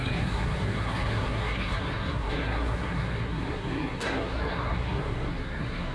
北斗大菜市場, Beidou Township - Walking in the old market
Walking in the old market, Traffic sound, sound of the birds, Most businesses have been resting